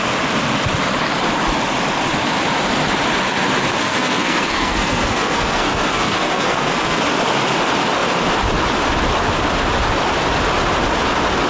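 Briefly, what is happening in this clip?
Creek water rushing and splashing over rocks in a small rapid, a steady rush growing gradually louder.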